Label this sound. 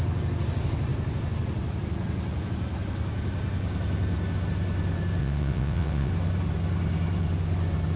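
airplane engine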